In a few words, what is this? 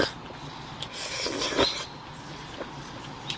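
slurping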